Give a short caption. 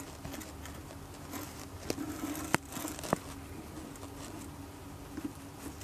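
Dry granular aquarium soil (Tropica Aquarium Soil) being pushed and levelled by hand on the bottom of an empty glass tank: a continuous crackly rustle of small pellets shifting and pattering.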